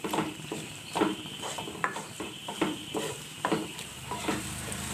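Wooden spatula stirring and scraping scrambled egg and onion masala around a nonstick kadai over full flame, a stroke about every half second, over a steady sizzle. A low steady hum comes in about four seconds in.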